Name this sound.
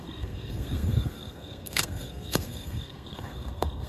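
insects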